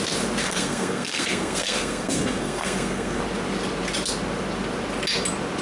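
Handling of a CO2 revolver while a CO2 cartridge is fitted into its grip: rustling and a string of light metal clicks and clinks, with the sharpest click about four and a half seconds in.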